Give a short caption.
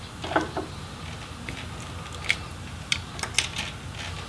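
Small plastic and metal laptop display parts clicking and tapping while hinge screws are undone and the hinge rail and video cable are worked free. The clicks come irregularly, bunched into a few busier clusters.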